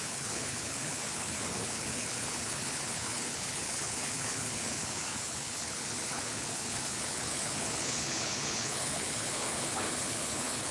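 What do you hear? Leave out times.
Typhoon-force wind and heavy rain, a loud steady rushing that swells and eases in gusts.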